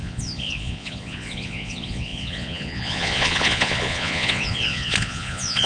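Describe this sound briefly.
Birds chirping, many short quick calls over a quiet outdoor background.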